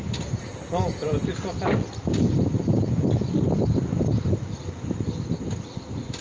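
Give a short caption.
Linde R14 electric reach truck working, its drive and hydraulic lift running in swells as the forks go under a steel stillage and raise it, with several sharp metal knocks as the forks strike the box.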